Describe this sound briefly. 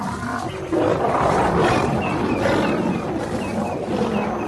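Night insects chirring steadily.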